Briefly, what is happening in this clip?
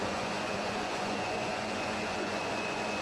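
High-expansion foam generators discharging: a steady rushing blower noise with a constant low hum and a faint high whine.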